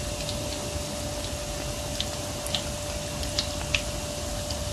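Beignet dough rings deep-frying in a pan of hot oil: a steady sizzle with small scattered pops, over a faint steady hum.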